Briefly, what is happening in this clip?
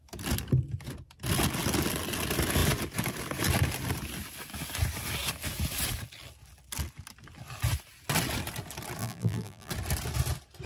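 Takeaway food packaging being unwrapped by hand.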